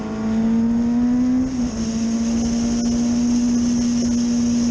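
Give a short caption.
Racing motorcycle engine heard from an on-board camera at speed, with wind rushing past.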